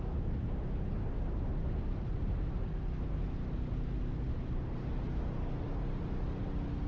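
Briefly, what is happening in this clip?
Royal Enfield Meteor 350's single-cylinder engine running steadily at highway cruising speed, heard through heavy wind rush on the microphone.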